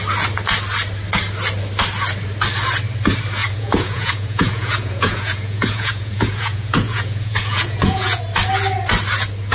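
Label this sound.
paintbrush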